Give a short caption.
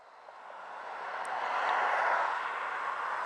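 Road traffic passing.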